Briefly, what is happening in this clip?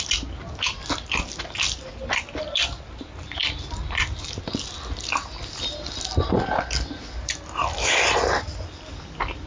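Close-miked sounds of a man eating rice and curry by hand: chewing and lip smacks with many short clicks, and fingers mixing rice on a steel plate, with a few louder moments.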